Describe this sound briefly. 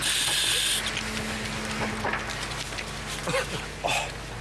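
A handheld pepper-spray canister is fired in three short hissing bursts, one into each of three people's faces.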